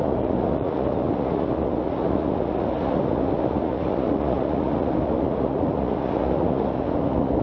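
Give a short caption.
Bixler 3 RC plane's Turnigy 3542 brushless motor spinning its 10x7 propeller at a steady cruise: an even hum under heavy wind rush on the onboard camera's microphone.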